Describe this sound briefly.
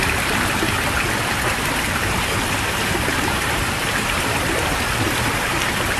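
Heavy mountain stream flowing: a steady, dense rush of water with no pauses or changes.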